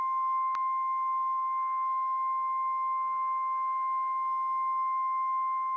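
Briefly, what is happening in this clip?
Emergency Alert System attention signal: the National Weather Service's single steady warning tone of about 1050 Hz, held unbroken at full loudness, which announces that a weather warning message is about to be read.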